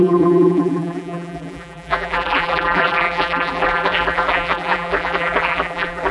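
A death metal band's final chord rings out on electric guitar and fades away. After a brief lull, scattered audience clapping starts about one and a half seconds in and carries on.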